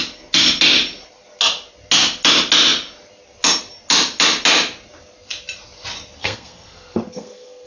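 Hammer striking the points of screws set in a timber batten held against a plastered wall, about a dozen sharp taps in quick groups over the first half. The screw points mark where the wall is to be drilled for plugs. Softer knocks and handling follow as the frame is lifted away.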